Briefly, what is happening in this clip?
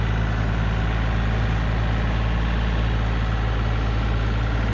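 Yanmar compact tractor's diesel engine running steadily while driving a PTO rototiller through the garden soil.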